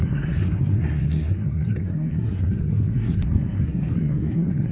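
Vehicle engine and road noise heard from inside the cabin while driving: a steady low drone with an even hum, and a few faint light clicks.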